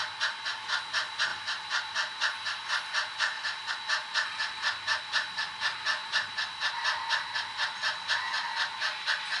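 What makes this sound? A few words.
model train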